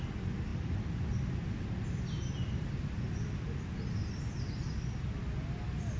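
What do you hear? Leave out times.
Birds calling over a steady low outdoor rumble.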